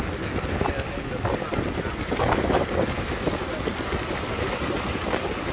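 Wind buffeting the microphone in a steady low rumble, with waves washing in over shoreline rocks.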